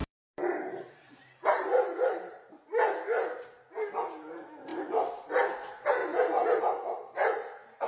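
A dog barking repeatedly at animals on a television screen, about one bark a second, each with a short fading tail.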